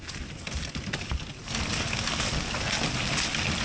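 Small wheels of a folding hand trolley loaded with bags rolling and rattling over a paved sidewalk, a rough clattering rumble that gets louder about two seconds in.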